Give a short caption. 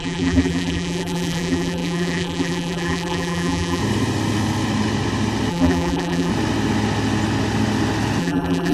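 New Holland 6010 tractor engine running steadily under load while driving a PTO-powered straw reaper, with the machine's high whine on top of the engine drone.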